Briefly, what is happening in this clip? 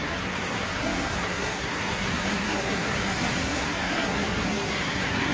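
Toyota Hilux pickup's engine running steadily during its emission test, blended with the steady din of a busy vehicle-testing bay.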